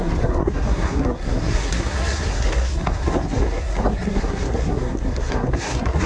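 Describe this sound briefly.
Wind buffeting the microphone over a steady low rumble from a cyclocross bike being raced over rough ground, with frequent small rattles and clicks.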